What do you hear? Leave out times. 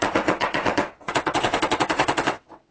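Wooden mallet knocking a steel shaft through tight-fitting holes in a plywood jig. There are a few soft taps first.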